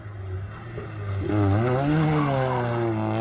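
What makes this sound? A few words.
rally car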